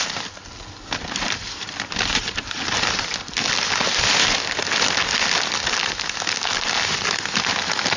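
Rustling and crinkling with many small crackles, growing louder about three and a half seconds in.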